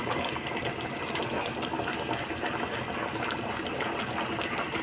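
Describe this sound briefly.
Chicken curry simmering in a wok with a steady bubbling hiss, while a spatula stirs it and knocks and scrapes against the pan in scattered sharp clicks and clacks.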